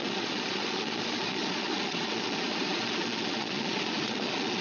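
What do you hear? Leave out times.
Sweet potato fries frying in hot oil in a skillet.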